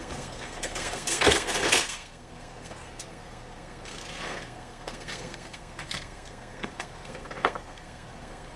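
Plastic model-kit sprues rattling and clattering as they are handled and lifted from the kit box, with a burst of rustling about one to two seconds in, then scattered light clicks of plastic on plastic.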